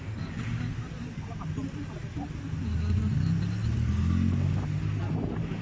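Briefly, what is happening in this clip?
Engine and road noise of a vehicle driving slowly along a street, the low engine note rising and falling several times.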